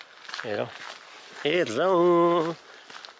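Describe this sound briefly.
A man talking while walking, with soft footsteps on a hiking trail in the gaps between his words.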